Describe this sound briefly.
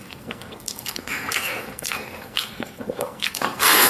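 Close-up eating sounds of a person shovelling rice from a bowl with chopsticks and chewing. There are many short wet mouth clicks throughout, with louder bursts of biting now and then.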